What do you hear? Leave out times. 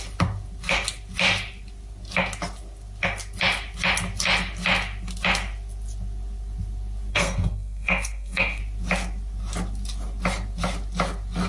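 Small kitchen knife slicing peeled potatoes on a wooden cutting board, the blade tapping the board with each cut in irregular runs of quick taps with short pauses between.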